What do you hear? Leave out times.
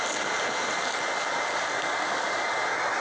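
Forced-air blast driving a homemade aluminium-melting foundry: a steady rush of air roaring through the burning fuel around the crucible, with a few sharp clicks.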